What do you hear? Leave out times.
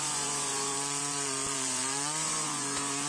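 Gas two-stroke chainsaw at full throttle cutting through a log, with a steady engine note over a high hiss of the chain tearing wood; the pitch sags a little as the chain bites.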